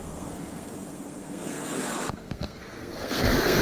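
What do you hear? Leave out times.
Small ocean waves breaking and washing up the shallows, with wind on the microphone.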